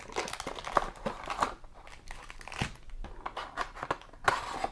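A cardboard trading-card hobby box being torn open by hand, with irregular crackling, tearing and crinkling as the perforated lid and flaps are pulled back and the foil-wrapped packs inside are handled.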